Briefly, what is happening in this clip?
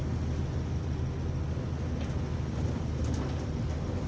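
Bus diesel engine and drivetrain running while the bus is under way, heard from inside the passenger saloon, with a steady low drone; the bus has a turbocharger leak.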